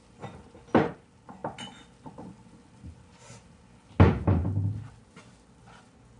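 Kitchen clatter at the stove: a few light knocks and taps, then one louder knock about four seconds in that rings briefly.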